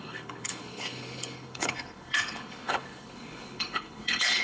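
Scattered metal clicks and knocks as a Farmertec 372 chainsaw crankshaft and crankcase half are handled and fitted together on a metal workbench, with two louder clanks, one about halfway through and a ringing one near the end.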